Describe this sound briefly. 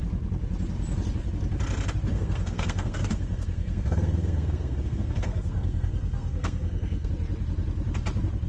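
Side-by-side UTV engine running steadily at low speed as the machine crawls over a rocky trail, with frequent knocks and clatter from the tyres and chassis working over rocks.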